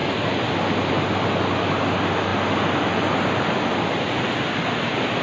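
Steady, even rushing of flowing water over rock, with no change in level throughout.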